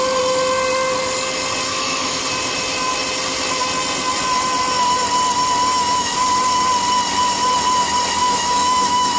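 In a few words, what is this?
winch motor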